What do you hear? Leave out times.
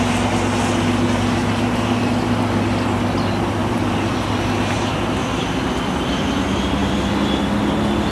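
Turbine of a radio-controlled F-14 Tomcat model jet running in flight: a steady rushing sound with a faint high whine that climbs a little in pitch, over a constant low hum.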